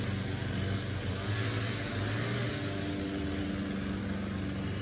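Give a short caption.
Small gasoline engine of lawn equipment running steadily at a constant speed.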